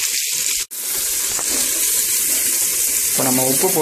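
Onions, tomatoes and coriander frying in oil in an aluminium pressure cooker pan, a steady sizzling hiss; the sound drops out for an instant about a second in.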